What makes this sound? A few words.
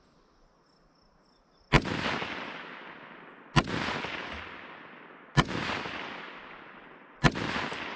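rifle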